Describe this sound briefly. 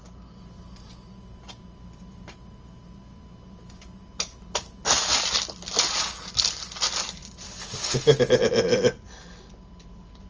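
Stacks of trading cards being handled on a table.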